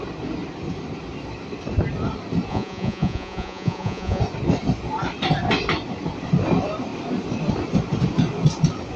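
Passenger coaches of a passing Indian express train rushing by close at hand, their wheels clattering over the rail joints in irregular knocks. A brief, harsher high-pitched sound comes about halfway through.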